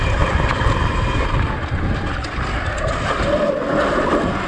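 Sur-Ron X electric dirt bike riding along a dirt trail: heavy wind buffeting on the microphone and tyres rolling over the dirt, with a faint motor whine that rises and falls in pitch with speed.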